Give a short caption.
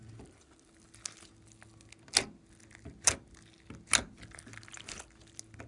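Slime and soft clay being handled: a few soft clicks as clay pieces are pressed onto the slime.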